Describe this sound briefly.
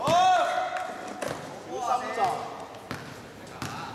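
Shouted voices of basketball players.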